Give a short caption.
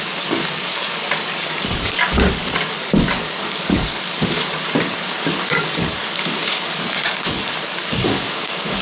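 Wood ear mushrooms sizzling in a hot wok, a steady hiss.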